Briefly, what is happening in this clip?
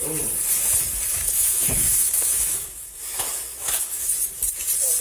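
Scuffle noise on a police body camera: clothing brushing and rubbing against the microphone as officers struggle with a resisting man, with a few short bits of voice.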